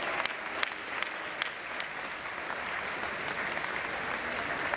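Crowd applauding steadily, a few individual claps standing out above the rest, in reaction to a placing being announced.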